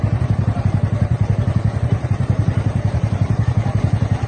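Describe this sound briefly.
A motorcycle engine running steadily at idle close by, a low sound with a fast, even pulse.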